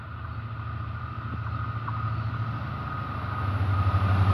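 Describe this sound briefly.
WDP4D diesel-electric locomotive hauling a passenger express: its engine drone grows as it approaches, and a multi-tone horn sounds as it passes, dropping in pitch.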